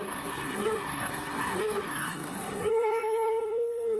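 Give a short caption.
Mack MR McNeilus rear-loader garbage truck passing close by and slowing, its diesel engine dropping in pitch as it comes off the throttle.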